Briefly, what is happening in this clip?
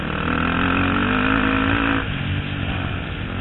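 Off-road vehicle engine under way on a dirt trail, heard from the rider's helmet. Its pitch rises and falls repeatedly as the throttle opens and closes through the gears.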